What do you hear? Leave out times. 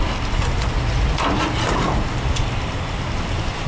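Metal spatula and tongs scraping and clicking against a gas grill's grate and a tray as grilled fish fillets are lifted off, a handful of short strokes over a low steady rumble.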